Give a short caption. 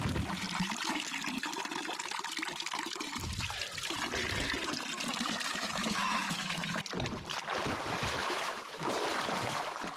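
Water splashing and trickling close to the microphone.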